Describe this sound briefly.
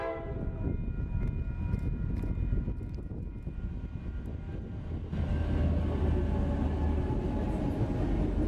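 Diesel-hauled freight train approaching with a steady rumble and a thin high whine.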